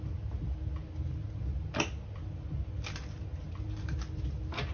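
Tarot cards being shuffled and handled: a few crisp card clicks and short riffles, one about two seconds in, a cluster around three seconds and another near the end, over a steady low hum.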